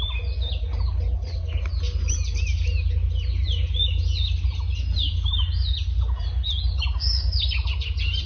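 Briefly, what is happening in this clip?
A flock of small birds chirping in a dense, overlapping chorus of quick falling high calls.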